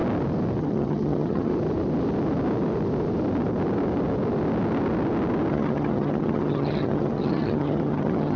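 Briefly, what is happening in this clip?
Steady low rumble of a moving vehicle's engine and road noise, heard from inside the vehicle as it drives along.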